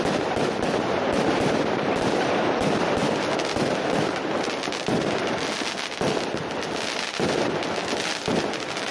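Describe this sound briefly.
Blazing Storm 50-shot firework mine cake firing its volleys.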